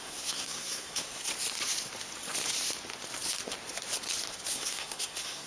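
Bedsheet fabric rustling and crinkling irregularly as a kitten scrambles and pounces on it, with one louder rustle about three and a half seconds in.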